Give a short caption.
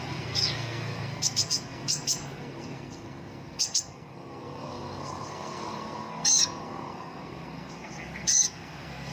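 Male Van Hasselt's sunbird (kolibri ninja) chirping.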